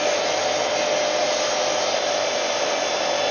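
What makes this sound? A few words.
mitre saw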